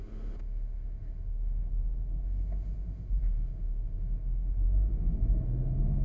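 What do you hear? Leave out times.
The 2.0-litre turbocharged four-cylinder engine of a 2016 VW Golf VII GTI Performance pulling along the road over a heavy low rumble.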